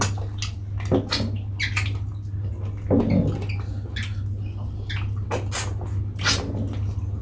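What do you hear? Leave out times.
Close-up mukbang eating sounds from fish in pepper soup eaten with the fingers.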